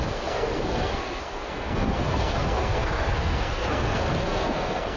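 Wind buffeting the microphone over sea waves washing against breakwater rocks, a steady rushing that gets louder about two seconds in.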